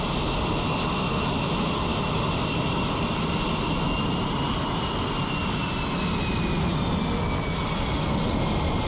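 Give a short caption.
F/A-18 fighter jet engines running at high power on a carrier flight deck as a jet is catapulted off and the next one moves onto the catapult.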